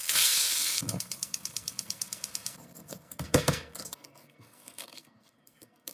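Fish fillets sizzling in a hot pan under a pressing spatula, then a fast, even run of clicks at about eight a second. A knife then cuts into a whole sea bream on a cutting board, with a few heavy thuds as it goes through behind the head and lighter cutting sounds after.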